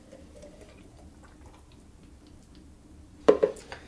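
Thick blended smoothie pouring from a blender container into a glass jar, a soft wet pouring sound that fades out, then two quick knocks about three and a half seconds in.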